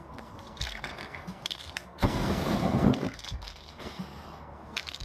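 Crinkling, crunching noise of something being crumpled and handled. It is loudest for about a second, starting just over two seconds in, with short rattly bursts about a second in and again near the end.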